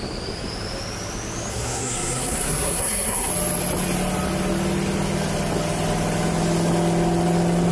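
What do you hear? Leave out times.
Ford 6.0 Powerstroke turbo diesel with a KC Turbos 10-blade turbo, heard from inside the cab: a piercing, high-pitched turbo whistle climbs as the truck pulls and holds high.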